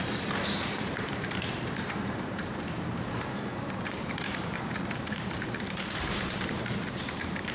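Typing on a full-size computer keyboard: quick, irregular key clicks, over a steady low hum.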